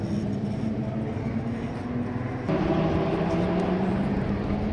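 Historic racing car engines running on the circuit, a steady engine note that steps up abruptly and louder a little past halfway.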